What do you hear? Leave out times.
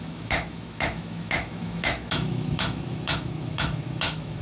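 Hand hammer striking a hot steel sickle blade on an anvil block.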